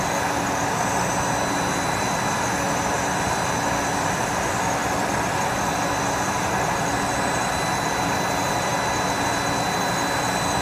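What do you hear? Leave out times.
Laser cutter at work cutting plywood: a steady, even machine hum and air rush from its running fans and air assist.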